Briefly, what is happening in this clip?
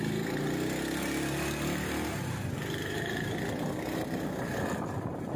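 Small motorcycle engine running as it is ridden along at low speed, with gentle rises and falls in pitch.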